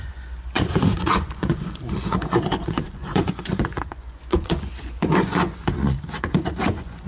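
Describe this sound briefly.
A screwdriver scraping and poking at the rusted sheet-metal floor pan of a Honda Civic, with irregular clicks and knocks as the corroded metal is probed.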